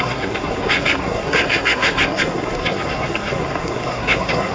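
Night-time insect chorus: a steady high trilling, broken three times by bursts of rapid sharp chirps, several pulses to a burst.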